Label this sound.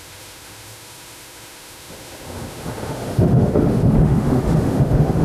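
thunder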